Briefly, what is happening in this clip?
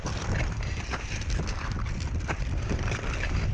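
Wind buffeting the microphone in a steady low rumble, with irregular sharp crunches of footsteps on glacier snow and ice.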